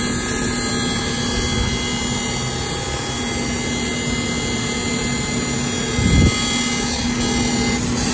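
Fiber laser marking machine humming steadily while it engraves a metal pistol slide, several steady tones over an even mechanical hum. A brief low thump about six seconds in.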